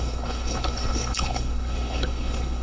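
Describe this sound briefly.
Chewing and mouth sounds of someone eating Iraqi mumbar (stuffed intestine) and chickpeas: wet smacks and scattered small clicks.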